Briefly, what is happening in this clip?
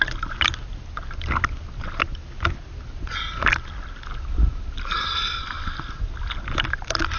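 Underwater sounds of scuba diving.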